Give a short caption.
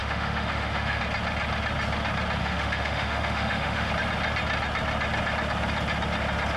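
Crawler bulldozer's diesel engine running steadily as the dozer drives across a field of dry grass.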